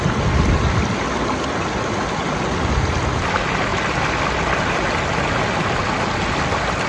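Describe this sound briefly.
Steady rush of river water flowing below a dam, with wind buffeting the microphone at times. The sound changes abruptly a few times.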